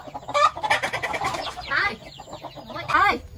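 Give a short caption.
Chickens clucking in a string of short calls.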